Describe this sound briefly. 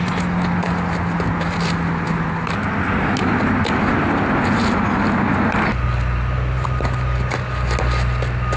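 Sharp pops of a softball coming off a bat and smacking into leather gloves, about a dozen spread irregularly, over a steady low outdoor hum.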